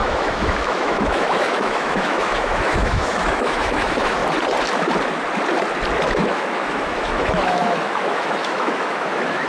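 Shallow mountain river running over cobbles: a steady rush with small irregular splashes and gurgles, and occasional low buffets of wind on the microphone.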